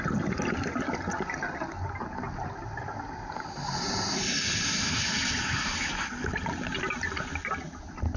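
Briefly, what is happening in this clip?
Scuba diver's regulator exhaling underwater.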